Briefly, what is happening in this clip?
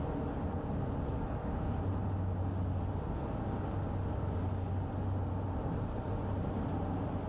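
Tyre and road noise inside a moving car on a concrete highway and an elevated ramp: a steady low rumble.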